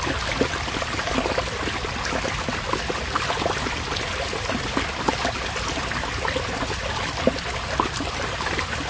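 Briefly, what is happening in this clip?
Water from a small cascade spilling over a stone wall into a pond: a steady splashing and rushing of running water.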